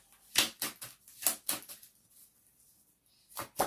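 Tarot cards being handled, making a series of sharp clicks and snaps: a few in the first two seconds, then two close together near the end as a card is brought down onto the spread.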